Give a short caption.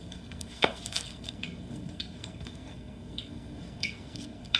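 Scattered clinks and knocks of a spatula and butter against a stainless steel mixing bowl.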